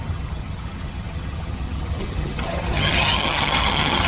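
Electric drill boring a hole through a steel frame bracket and frame rail, starting about three seconds in with a high whine. Before that there is only a low steady hum.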